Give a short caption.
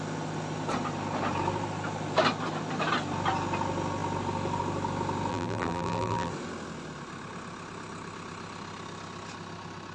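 JCB 3DX backhoe loader's diesel engine running steadily, its pitch stepping up and down under changing load as the machine drives through soil and digs with its backhoe bucket.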